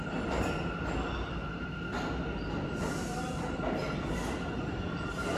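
New York City subway train pulling into an underground station: a steady rumble of wheels on rails with a high, steady wheel squeal held over it.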